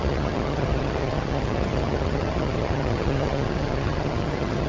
Thames Path, Reading, UK - Caversham Wier
A meditation by Caversham Weir (spaced pair of Sennheiser 8020s and SD MixPre 6).
6 September 2017, 12:30